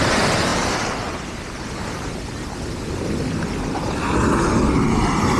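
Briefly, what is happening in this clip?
Sea waves breaking and washing up over a pebble beach, the surf swelling and falling in several long surges.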